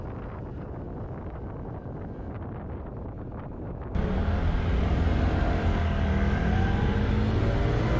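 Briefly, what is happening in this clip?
Motorcycle riding through city traffic, heard from the bike: a steady mix of engine, tyre and passing-traffic noise with wind on the microphone. The sound becomes abruptly louder.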